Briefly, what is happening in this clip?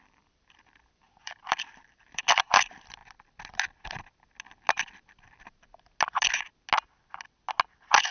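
Indistinct voices with clicks, knocks and scrapes of dive gear being handled on a small aluminium boat.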